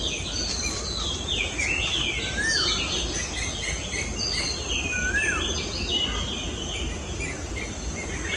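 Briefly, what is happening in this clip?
Many small birds calling in the forest canopy, a busy chorus of short, mostly falling chirps and whistles with now and then a lower rising note, over a steady high insect buzz.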